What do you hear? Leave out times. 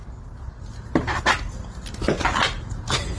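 Irregular knocks and scrapes of a dog in a clear plastic cone collar climbing stairs, the cone bumping and catching on the steps.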